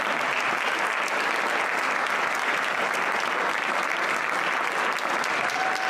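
Theatre audience applauding steadily: dense, continuous clapping from a full house.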